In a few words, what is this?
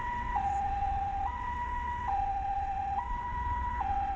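siren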